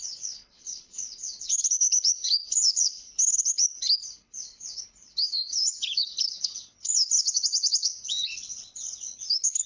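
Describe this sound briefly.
Pleci (white-eye) singing: long, fast, high-pitched warbling trills and rolls, with only brief breaks.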